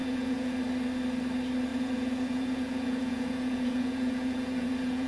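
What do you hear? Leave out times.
Steady hum of a Data General MV/3200 minicomputer and its terminal running while booting.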